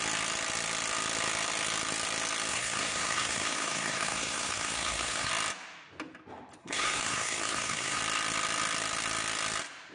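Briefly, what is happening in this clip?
Hart 1/2-inch cordless impact wrench hammering as it drives bolts tight on a tractor's hitch bracket. It runs in three long bursts.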